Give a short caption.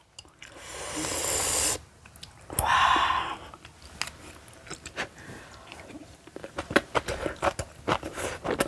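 Close-miked eating of kimchi stew with rice.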